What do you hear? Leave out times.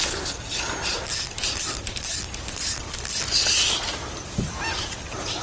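Geese honking repeatedly in short, irregular calls, over a steady low rumble.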